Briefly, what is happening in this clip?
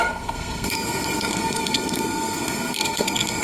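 Small clicks and taps of a screwdriver and wire connections being handled at an electric motor's wiring terminal.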